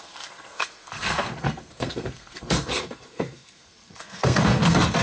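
Objects being moved and handled: a string of knocks, scrapes and rustles, with the loudest clatter about four and a half seconds in.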